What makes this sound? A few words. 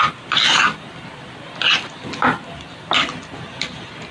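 spoon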